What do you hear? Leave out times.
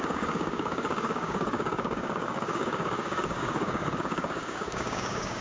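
Large military helicopter lifting off and climbing away: steady turbine whine and rotor noise.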